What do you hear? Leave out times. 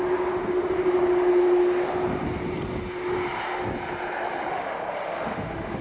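Jet engines of an Airbus A330 rolling along a wet runway.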